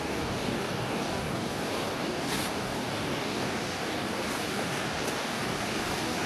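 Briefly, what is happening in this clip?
Ocean surf breaking on a sandy beach.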